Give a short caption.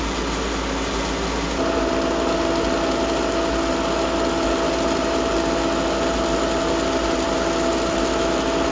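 Stuart centrifugal pump running at 3000 rpm while cavitating: a steady motor hum under a dense rattle like marbles or gravel passing through the pump and pipes. The rattle comes from vapour bubbles imploding because the inlet valve has been closed and the suction pressure starved.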